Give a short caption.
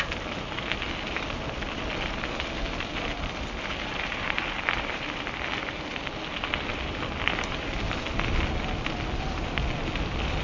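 Riding noise of a bicycle taken on a bike-mounted action camera: wind rumbling on the microphone, with a steady rush and a stream of small clicks and rattles from the tyres and bike.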